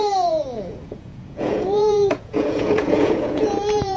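A baby's high-pitched babbling: long drawn-out vocal sounds that slide down in pitch, with a short break about a second in.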